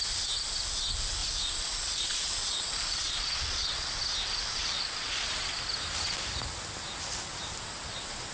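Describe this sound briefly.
Summer field insects: a steady high-pitched buzz with rapid pulsing chirps over it.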